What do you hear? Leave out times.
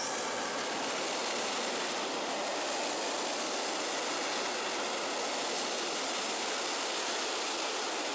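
Freight train of loaded tank wagons, hauled by an ET40 electric locomotive, running past at close range while braking.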